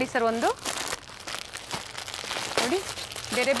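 Plastic packaging on wrapped kurti sets crinkling in scattered crackles as the packs are handled, between stretches of speech.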